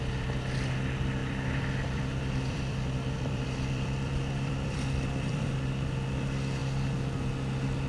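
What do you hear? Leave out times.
A motorboat's engine running at a steady speed, with water rushing and splashing along the hull as the boat moves across choppy lake water.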